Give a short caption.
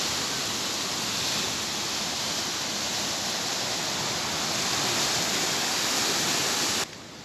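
Heavy sea surf churning and breaking over rocks, a dense, steady rush.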